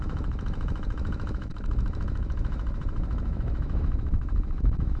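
Small outrigger fishing boat's engine running steadily, with choppy waves splashing against the hull and outrigger float.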